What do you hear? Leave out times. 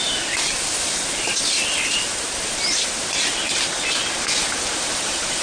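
Short worms frying in a wok over a wood fire: a steady faint sizzle with scattered pops and crackles. Birds chirp now and then.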